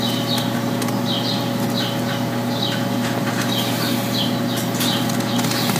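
Short high chirps repeating about twice a second, over a faint steady hum.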